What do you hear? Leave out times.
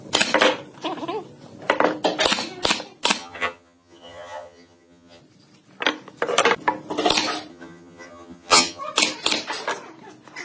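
Pneumatic nailer firing into pine boards: sharp snaps in quick runs of several shots.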